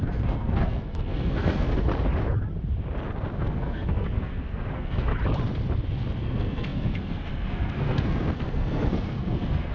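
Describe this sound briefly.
Steady wind noise buffeting a helmet-mounted action camera's microphone while riding, mostly a low rumble.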